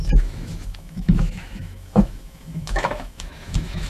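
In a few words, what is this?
card pack wrapper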